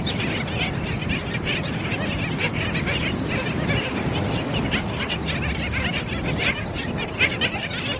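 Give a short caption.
A black skimmer colony calling: many short calls overlapping in a continuous chatter.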